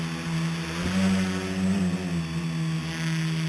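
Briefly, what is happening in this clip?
Scratch-built tricopter's electric motors and propellers buzzing steadily in flight, heard close up from the onboard camera.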